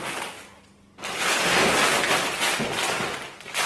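Plastic grocery packaging rustling and crinkling as it is handled: a short burst, a brief lull, then a louder, longer stretch of crinkling from about a second in that stops just before the end.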